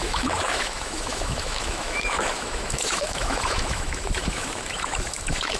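Kayak paddle strokes in glassy calm sea water: the blades dipping in and water splashing and dripping off them in an irregular rhythm.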